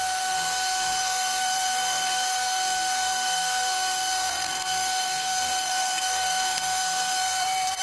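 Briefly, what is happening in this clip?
A machine running with a steady high whine over an even hiss.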